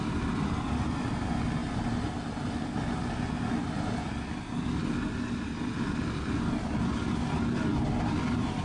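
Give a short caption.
Lynx aerosol deodorant sprayed through a flame as an improvised flamethrower.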